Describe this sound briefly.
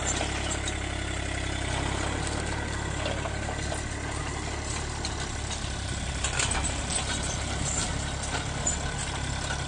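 Excavator's diesel engine running steadily.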